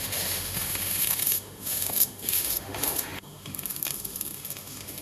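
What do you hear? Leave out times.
Silicone spatula mixing and pressing a moist mashed-tofu and shrimp dough in a plastic bowl: soft squishing and scraping.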